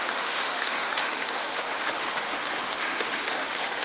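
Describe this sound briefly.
Congregation applauding, many hands clapping at once.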